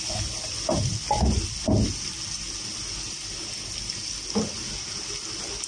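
Chopped onions tipped from a ceramic bowl into hot oil in a frying pan, sizzling steadily, with a few knocks from the bowl and pan between a half and one and a half seconds in, the loudest about one and a half seconds in.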